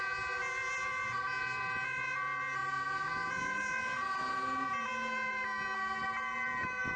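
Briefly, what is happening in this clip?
Sirens of several Dutch emergency vehicles in convoy, overlapping two-tone sirens stepping between pitches, with vehicle engines rising in pitch as they accelerate.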